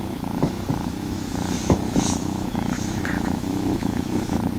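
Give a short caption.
Kitten purring steadily and faintly, with a few sharp clicks scattered through.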